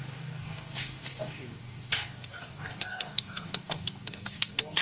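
Steel tether chain clinking and scraping on concrete as a small monkey walks, the sharp clinks coming several a second in the second half, over a low steady hum.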